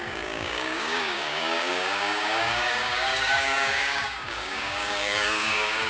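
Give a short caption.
Motorcycle engine running hard as the bike circles the wall of a well-of-death pit.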